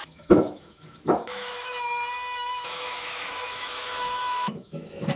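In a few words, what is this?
power tool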